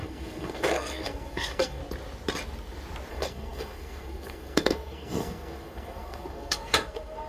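Steel ladle stirring frying masala in a metal karahi, scraping the pan and clinking against it at irregular moments.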